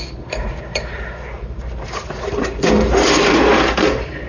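Art supplies being handled on a desk: a few light clicks of colored pencils being set down, then about three seconds in a sudden clatter and scrape of a metal pencil tin that lasts about a second.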